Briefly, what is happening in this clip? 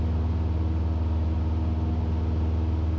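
Single-engine Cessna's piston engine and propeller running at a steady, unchanging pitch, a loud continuous drone.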